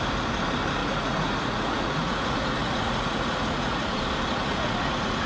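Crane's engine running steadily, a constant mechanical drone that holds the slung load.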